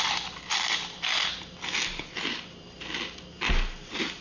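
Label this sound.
chewing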